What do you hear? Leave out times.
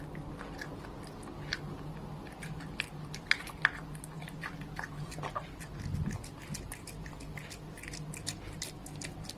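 A cat eating soft food up close: a steady run of small wet clicks and smacks from its chewing and licking, with a few louder clicks, over a faint steady low hum.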